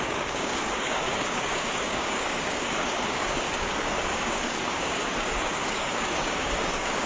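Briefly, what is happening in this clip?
Mountain stream water flowing steadily.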